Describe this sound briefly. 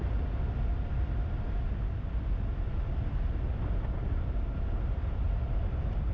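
Wind buffeting the microphone of a 3000-watt DIY e-bike at a steady high speed, with a steady high whine from the bike's electric motor running under it.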